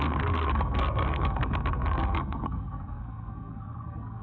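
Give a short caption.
Can-Am 400 quad's engine running as it fords a river about a metre deep.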